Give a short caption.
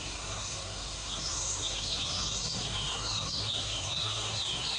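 A flock of small birds chirping and chattering all at once.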